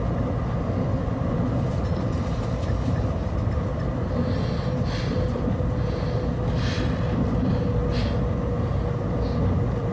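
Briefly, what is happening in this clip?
Cabin noise of a Puyuma Express (TEMU2000) electric train running on the line: a steady rumble of wheels on rail, with a faint whine that slowly drops in pitch.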